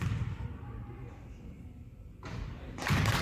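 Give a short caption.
A basketball bounces a few times on the hardwood gym floor as it is dribbled at the free-throw line.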